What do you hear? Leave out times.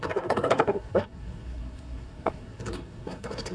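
Wooden ash boards and a breadboard end being handled and fitted together by hand.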